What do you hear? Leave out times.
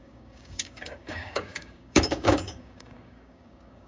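Metal hand tools clinking against an alternator mounting.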